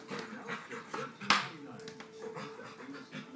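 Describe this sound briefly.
Two dogs, a Corgi/Spaniel mix and a Nova Scotia Duck Tolling Retriever, playing rough together and making small vocal sounds throughout. There are three sharp, loud yelps.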